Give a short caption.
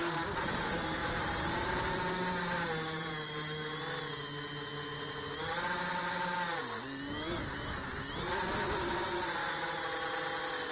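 Small multirotor drone's electric motors and propellers whining, the pitch rising and falling with the throttle.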